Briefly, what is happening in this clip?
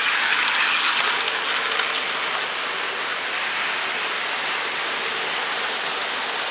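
Steady rushing noise of model trains running on a large layout.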